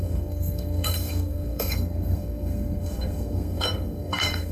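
Metal spoon stirring dry ground spices and gram flour on a plate, with a few light clinks and scrapes of the spoon against the plate.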